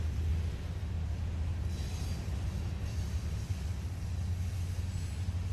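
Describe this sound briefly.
Empty covered-hopper grain train rolling past with a steady low rumble.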